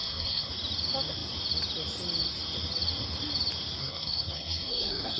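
Night insects, crickets, chirping: a steady high trill with short pulsed chirps repeating about once a second.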